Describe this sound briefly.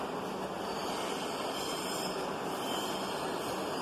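R62 subway train running past along the station platform: a loud, steady rush of steel wheels on the rails and car bodies moving by.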